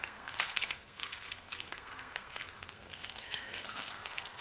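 Small paperboard box of watercolour paint tubes being handled and slid open by hand: faint rustling with scattered light clicks and taps.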